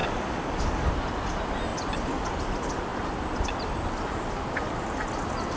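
Waterside ambience: a steady wash of moving water with scattered short, high bird calls.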